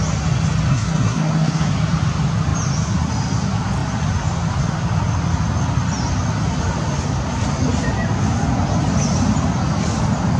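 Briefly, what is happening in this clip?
Steady low motor rumble, like road traffic.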